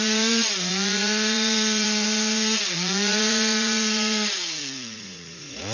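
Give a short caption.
Stihl MS 250 two-stroke chainsaw running at full throttle while cutting into a sengon trunk.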